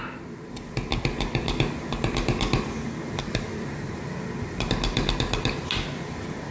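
Small metallic clicks from a Spanish 1892 regulation revolver's action as the hammer and trigger are worked with the cylinder swung open. They come in two quick runs, about half a second in and again about four and a half seconds in: the open cylinder blocks the action, so the revolver cannot be cocked.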